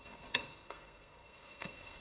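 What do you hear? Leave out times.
A few light clicks and taps from fingers handling the warp threads of a rigid heddle loom.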